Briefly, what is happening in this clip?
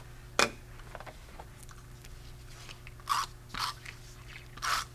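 Tape runner laying adhesive onto the back of a cardstock panel.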